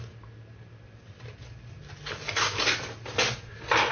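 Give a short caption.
A paper mailing envelope being opened and handled: two spells of paper rustling and crinkling.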